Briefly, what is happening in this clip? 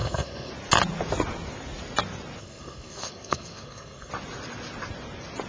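A few sharp clicks and knocks close to the microphone, typical of handling noise on a small handheld camcorder.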